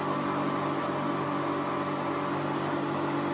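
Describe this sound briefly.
Steady hum of a household appliance running.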